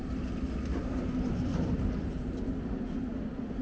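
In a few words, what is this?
subway train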